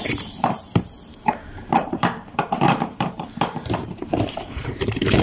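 Irregular light taps and clicks of hard plastic toy animal figures being handled and knocked on a tabletop.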